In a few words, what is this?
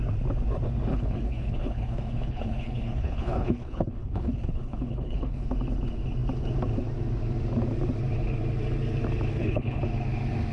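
car engine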